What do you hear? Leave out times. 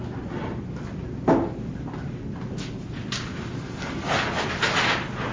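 Scattered scrapes, rustles and knocks of a classroom in use: a few short scraping smears.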